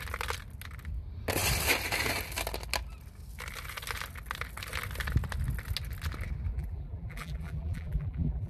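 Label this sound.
clay pebbles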